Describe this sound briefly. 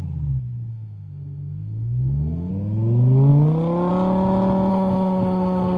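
BMW E60 M5's 5.0-litre V10 revved through a Supersprint full 70 mm exhaust, very loud.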